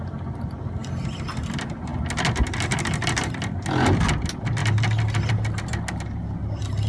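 Spinning reel being cranked against a hooked yellowtail, giving a run of rapid clicks and whirring for over a second, over the steady low hum of a boat's idling outboard motor. A brief louder rush comes just after the clicking stops.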